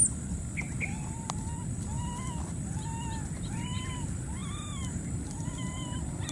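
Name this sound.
animal calls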